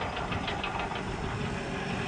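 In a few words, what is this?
jet airliner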